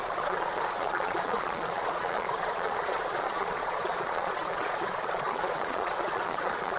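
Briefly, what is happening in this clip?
Flowing river water: a steady, unbroken rush that is mostly mid-pitched, with little deep rumble.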